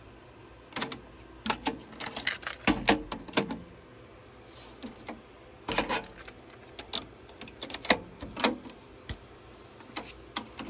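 Onkyo TA-W100 double cassette deck being worked by hand: groups of sharp plastic clicks and clunks as transport buttons are pressed, the deck A cassette door is ejected open, a cassette is loaded and the door is pushed shut.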